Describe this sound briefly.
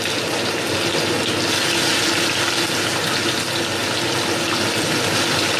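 Tomatoes and whole spices sizzling steadily in hot oil in a kadai. A metal spatula stirs and scrapes through them, with a few sharp knocks against the pan.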